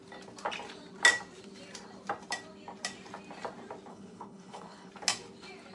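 Kitchen tongs clinking and scraping against a glass bowl while tossing zucchini slices in egg white, in irregular clinks with two sharper ones about a second in and about five seconds in.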